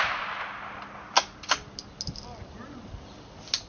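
The fading report and echo of a .22 rifle shot from a CZ 452 bolt-action rifle, followed by a run of short, sharp metallic clicks: the rifle's bolt being worked between shots.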